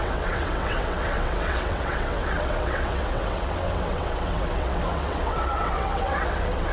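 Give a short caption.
Steady low hum and background hiss, with faint short animal calls repeating in the background.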